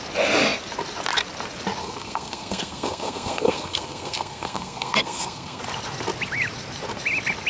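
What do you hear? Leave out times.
Young ducks feeding from a dish and dabbling their bills in shallow water: scattered sharp clicks and small splashes.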